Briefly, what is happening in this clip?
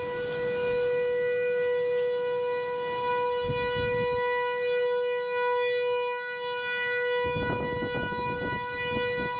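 Federal Signal 508 rotating outdoor warning siren sounding a steady single tone during its test.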